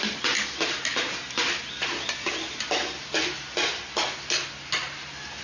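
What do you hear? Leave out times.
Stir-frying in a wok.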